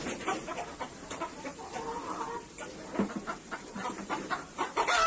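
Brown hens clucking, with a louder call near the end that falls in pitch.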